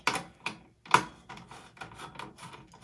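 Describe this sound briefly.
Phillips screwdriver unscrewing the CPU cooler heat-sink screws on a desktop motherboard: a run of irregular light clicks and ticks from the bit and screws, with a few louder sharp clacks.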